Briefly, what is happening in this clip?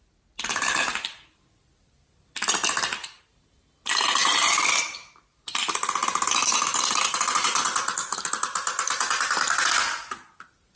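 Cream-coloured liquid squeezed from the neck of a long rubber balloon into a glass bowl of slime, coming out in three separate wet squirts.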